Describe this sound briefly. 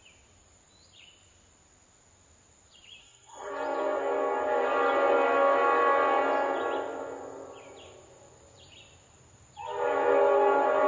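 Five-chime Leslie RS5T train horn, its bells in a 31/44 reversal, sounding two long chords.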